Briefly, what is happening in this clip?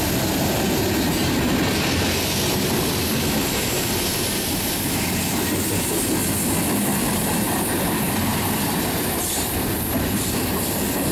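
Freight cars rolling past close by at speed: a steady rumble of steel wheels on the rails with clattering over the rail joints, and a thin steady high tone above it.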